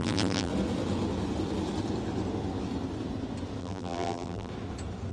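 Sprint car engine running low and steady, a deep rumble that slowly grows quieter.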